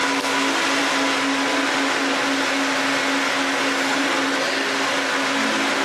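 Disneyland Monorail running, heard inside the cabin: a steady electric motor hum over rolling noise, its tone dropping a little near the end.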